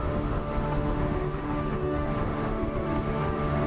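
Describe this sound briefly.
Motorboat engine running steadily at speed, a constant drone, with wind buffeting the microphone.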